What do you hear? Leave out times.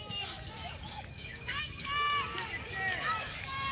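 Several high-pitched voices, children and spectators, shouting and calling out across an open sports field, overlapping and unscripted.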